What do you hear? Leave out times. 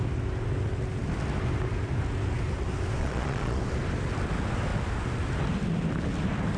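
Motorcycle riding at speed, with steady wind noise on the microphone over the engine.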